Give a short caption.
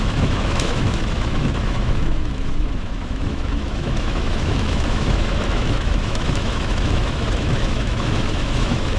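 Heavy rain pelting a car's roof and windshield, heard from inside the moving car, over a steady low rumble of the car on the wet road.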